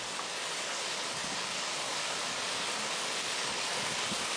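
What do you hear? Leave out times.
Storm wind rushing steadily through the trees, slowly growing louder, with short gusts thumping on the microphone.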